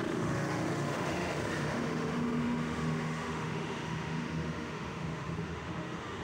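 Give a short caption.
Outdoor background noise with a motor vehicle running nearby.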